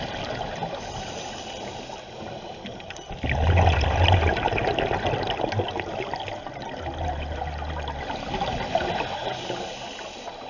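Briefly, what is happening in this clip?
Scuba diver's regulator underwater.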